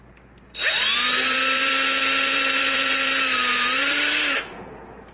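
BLACK+DECKER cordless drill motor triggered about a second in, spinning up quickly and then running freely at a steady high-pitched whine, its pitch rising a little just before it is released and stops.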